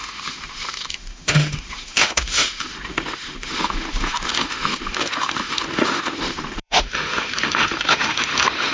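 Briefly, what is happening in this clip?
Water pouring and trickling on and off, with a few sharp knocks.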